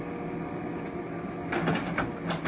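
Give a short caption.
Diesel JCB 3DX backhoe loader digging a trench.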